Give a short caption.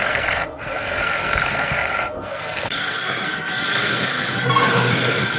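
Lathe turning tool cutting into a spinning wooden blank.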